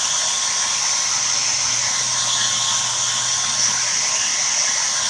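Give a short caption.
Steady low hiss with a faint low hum: quiet room tone.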